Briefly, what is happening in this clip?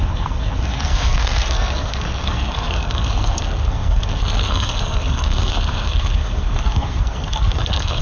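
Water sloshing as a tiger lies and shifts in her pool, over a steady low outdoor rumble.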